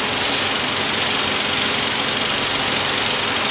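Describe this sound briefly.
Kitchen exhaust hood fan running steadily: an even rush of air with a low hum.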